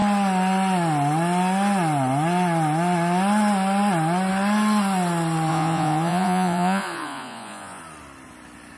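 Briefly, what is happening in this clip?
A two-stroke chainsaw running at full throttle, cutting wood, its pitch dipping again and again as the chain loads up in the cut.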